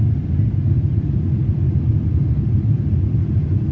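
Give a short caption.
Steady cabin noise of a Boeing 777-300ER in climb, a deep rumble from its GE90 engines and the airflow, heard from a seat near the rear.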